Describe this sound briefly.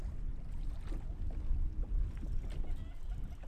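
Wind buffeting the microphone on open water, with small waves lapping at a boat's hull.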